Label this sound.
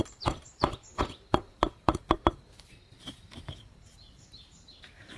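chopping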